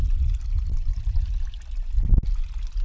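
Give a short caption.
EGO 56-volt battery lawn edger's 8-inch blade cutting into soil, a loud, uneven rushing and spattering with low rumble and scattered knocks as the blade throws dirt.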